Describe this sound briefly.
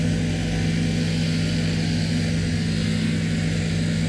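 Electric sheep-shearing machine running steadily, its motor and handpiece giving a constant hum with a hiss from the cutter.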